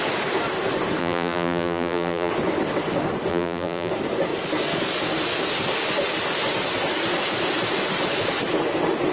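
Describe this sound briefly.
Train running at speed: steady wheel-on-rail noise, heard from aboard the moving train.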